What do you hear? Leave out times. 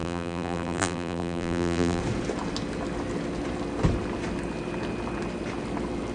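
Pot of water at a rolling boil, bubbling steadily, with a thermostat and its housing submerged in it. A few sharp clicks and taps sound over the bubbling.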